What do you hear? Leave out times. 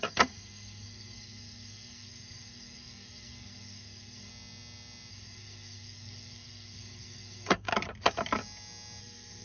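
Electric motor of a Volvo Penta SX-A power trim/tilt pump running steadily with an even hum after its repair.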